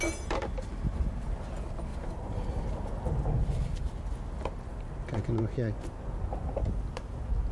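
Metal serving spoons and utensils clicking and scraping against a wok, a glass bowl and plates as food is dished up, over a steady low rumble in the background.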